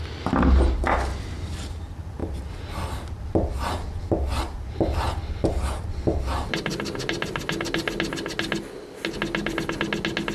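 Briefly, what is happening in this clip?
Steel chisel being honed on a flat strop board loaded with white polishing compound, rubbed back and forth in runs of quick strokes that come as a rapid ticking.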